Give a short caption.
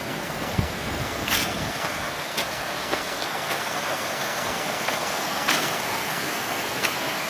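Small mountain creek rushing steadily over rocks and little cascades, with a few sharp clicks now and then.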